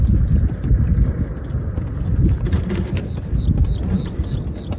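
Wind rumbling on the microphone, with a run of short, high chirps at about four a second starting about three seconds in.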